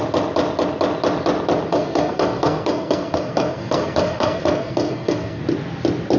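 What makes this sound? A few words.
tile tapping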